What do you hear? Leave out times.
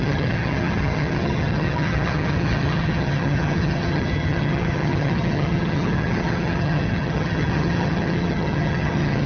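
Freight cars of a CSX train, open hoppers and covered hoppers, rolling steadily past at a grade crossing.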